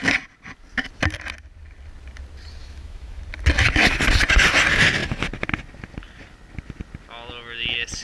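Hands working the zippered fabric shroud of an RC truck, opening it: handling clicks and scrapes, with a louder rustling, scraping burst about three and a half seconds in.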